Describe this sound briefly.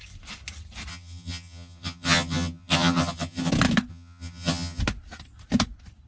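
Handling noise from an EcoFlow Wave portable air conditioner and its ribbed plastic exhaust hose: irregular knocks, thunks and rubbing as the unit is shifted on the wooden floor and the hose is worked onto its floor fitting.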